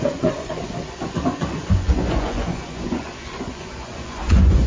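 Kitchen tap running water into a pot of uncooked rice, a steady hiss. A heavy thump about four and a half seconds in.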